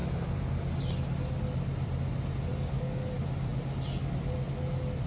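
Small birds chirping now and then, short high downward chirps, over a steady low hum.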